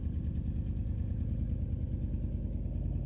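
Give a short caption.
Chevrolet Impala SS's 5.3-litre LS4 V8 running at low revs with a steady low rumble and even pulse as the car pulls slowly away.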